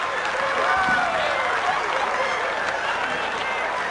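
Audience applauding steadily, with voices in the crowd calling out over the clapping.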